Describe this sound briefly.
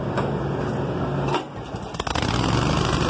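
Toro ProLine 32 walk-behind mower engine cold-starting on choke with the throttle up: a few light clicks and knocks.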